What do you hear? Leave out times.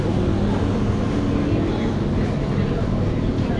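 City street ambience: passersby talking over a steady low rumble of traffic.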